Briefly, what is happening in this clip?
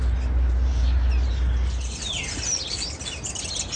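Many small aviary birds, finches and softbills, chirping and calling over one another in short high notes and trills.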